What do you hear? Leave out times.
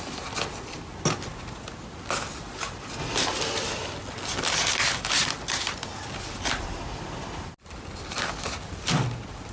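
Wrapping paper and ribbon rustling and crinkling in irregular bursts as two ribbons are pulled tight and tied into a bow around a paper-wrapped bouquet.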